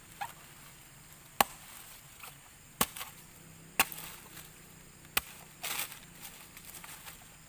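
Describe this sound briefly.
Machete chopping into the husk of a green coconut lying on the ground.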